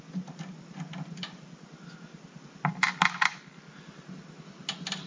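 Small metallic clicks and scrapes as a wire's spade connector is worked off the first terminal of the ceramic external ballast resistor below the ignition coil, with a quick cluster of sharp clicks about two and a half seconds in. A low steady hum runs underneath.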